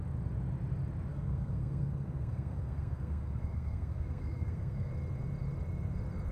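Night outdoor ambience: a steady low rumble, with insects chirping faintly in a regular pulse that comes in about halfway through.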